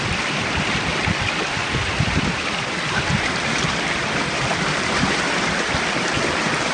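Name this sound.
river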